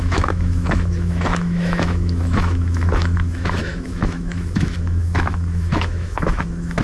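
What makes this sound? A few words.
footsteps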